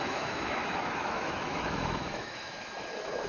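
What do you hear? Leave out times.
StrikeMaster lithium battery-powered electric ice auger drilling a hole through lake ice: a steady motor whine over the grinding of the blades cutting ice.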